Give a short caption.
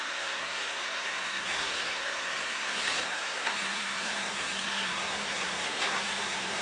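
Heavy diesel engine idling steadily, with scattered short knocks and clanks.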